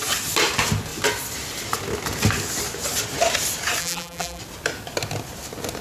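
Handling noise from a tight-fitting watch presentation box as hands grip and pull at its stuck lid: scattered small knocks, clicks and rubbing, the lid barely giving.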